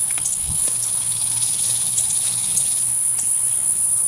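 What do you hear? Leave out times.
A steady high-pitched insect drone, typical of crickets.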